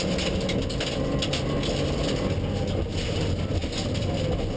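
Inside the cabin of a Mitsubishi Lancer Evolution IX rally car at speed: its turbocharged four-cylinder engine running hard and changing pitch, over loud road and tyre noise, with scattered sharp knocks and rattles.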